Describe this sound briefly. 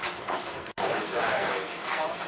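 Indistinct voices in a lecture hall.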